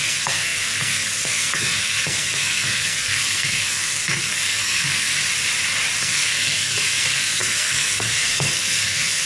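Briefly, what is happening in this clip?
Diced chicken and baby corn sizzling in a hot wok, stirred with a wooden spatula, with a steady frying hiss and scattered light scrapes and taps of the spatula against the pan.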